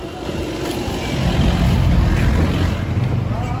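Low rumble of a vehicle passing close by, building to its loudest around the middle and easing off near the end.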